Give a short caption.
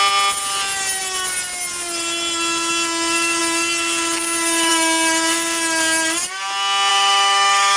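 Handheld rotary tool with a small cutting bit, cutting the plastic of a SATA-to-USB converter board.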